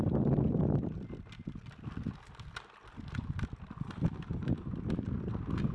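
Hard plastic wheels of a child's push tricycle rolling over asphalt, a low rumble with scattered small clicks and rattles, plus wind buffeting the microphone. The rumble eases off for a moment partway through, then picks up again.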